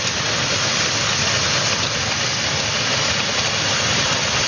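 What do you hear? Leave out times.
Steam traction engine running with a steady hiss of steam.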